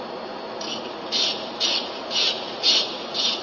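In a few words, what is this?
ratchet wrench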